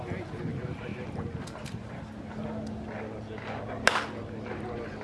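Indistinct background voices of people talking, with one sharp crack of an impact about four seconds in.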